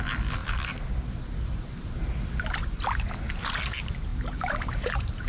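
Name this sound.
fish splashing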